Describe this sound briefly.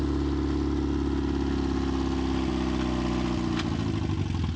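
An old Ford's carburetted petrol engine running.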